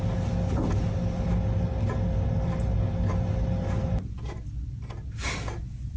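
Room tone: a steady low hum with a few faint soft knocks. About four seconds in it changes suddenly to a quieter room tone with a few short faint rustles.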